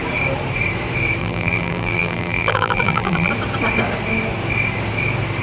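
Steady rhythmic insect chirping, like a cricket's, about two to three chirps a second. About two and a half seconds in there is a brief rattle of quick clicks.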